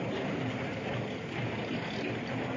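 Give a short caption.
A backhoe loader's diesel engine running during demolition, with repeated knocks and clatter of debris and breaking masonry over it.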